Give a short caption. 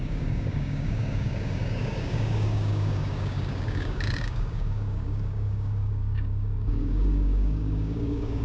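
Jeep Wrangler engine running at low speed close by, its pitch rising and falling with the throttle, over the rumble of tyres rolling on a gravel trail with scattered ticks of stones.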